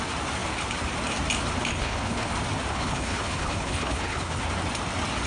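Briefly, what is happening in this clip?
Calico cat eating from a small bowl: scattered short clicks from its chewing and the bowl, over a steady background hiss.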